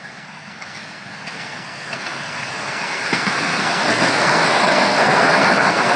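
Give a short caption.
Electric commuter train (electric multiple unit) passing close by, its wheels running over the rails.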